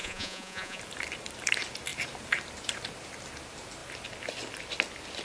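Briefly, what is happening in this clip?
Cat eating from an aluminium foil tray.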